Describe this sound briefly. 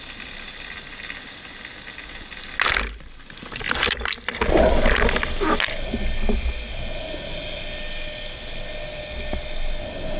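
Underwater sound of a spearfishing dive.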